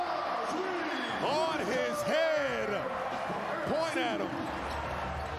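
NBA game arena sound right after a dunk: excited voices shout over crowd noise, and a basketball bounces on the court.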